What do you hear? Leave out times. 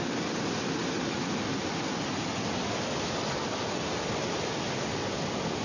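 Heavy rain pouring down in a steady rushing hiss.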